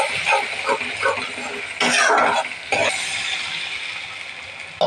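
A spatula scraping and stirring a thick green saag paste in an aluminium kadhai over a sizzle of frying, about three strokes a second. About two seconds in, water poured into the hot pan gives a louder rushing sizzle, and a sharp knock comes near the end.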